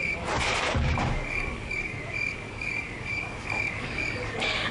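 A faint, high chirp repeating evenly a little over twice a second. About a second in there is a rustle with a low thump.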